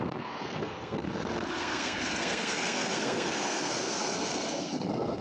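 Boeing 737-800 airliner on final approach passing low overhead: the noise of its CFM56-7B turbofan engines swells to a loud peak about halfway through and then fades as it moves away.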